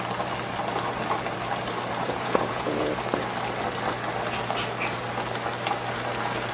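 Pancit chami noodles in sauce simmering in the pan, a steady sizzling and bubbling, with a low steady hum underneath.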